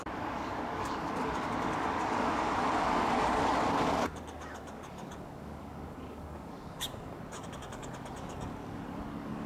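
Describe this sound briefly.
Road traffic.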